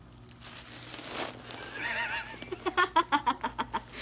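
A breathy rush about a second in, then a short high wavering squeal and a burst of rapid, high-pitched laughter from a teenage girl who has just breathed helium from a foil balloon.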